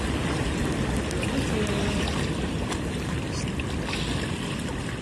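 Sea water washing and lapping steadily against concrete breakwater blocks, with a few faint clicks.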